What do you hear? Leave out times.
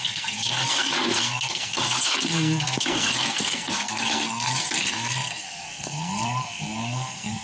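Water splashing and rattling in a shallow aluminium basin as a softshell turtle scrabbles in it.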